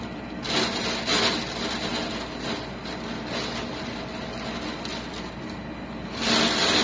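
Hurricane wind and driving rain rushing steadily, surging in loud gusts about a second in and again near the end.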